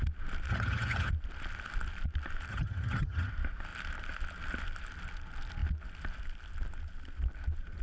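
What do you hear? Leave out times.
Rushing wind noise on a skier's point-of-view camera microphone while skiing down through fresh snow, with a steady hiss and irregular low thumps from the ride.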